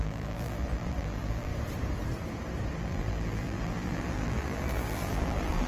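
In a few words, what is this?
traffic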